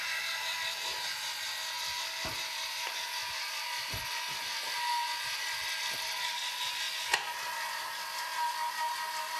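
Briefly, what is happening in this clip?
A small electric motor runs steadily with an even whine.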